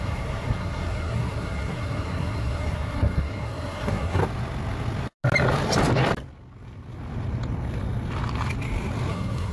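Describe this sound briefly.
Dodge Magnum's engine running with a steady low hum as the car comes off a tow dolly.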